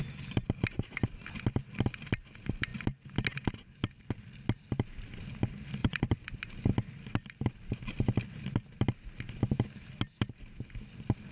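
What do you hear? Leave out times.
Mountain bike ridden fast over rough ground, heard from a handlebar-mounted camera: a constant, irregular rattling and knocking of the bike and camera mount over bumps, over a low rumble of tyres and wind.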